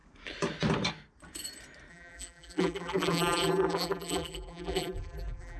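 Small metal brake caliper hardware, pins and bolts, clinking and rattling as it is handled and put into a plastic tub. There is a short clatter about a second in and the loudest, longest rattle about three seconds in.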